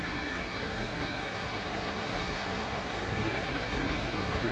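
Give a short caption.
Rolls-Royce Trent 800 turbofans of a Boeing 777-200ER at taxi power: steady jet engine noise with a faint high whine.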